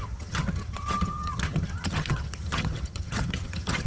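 Footsteps crunching and knocking on dry, stony dirt, a couple of steps a second, irregular. Early on a thin high note is held for about a second.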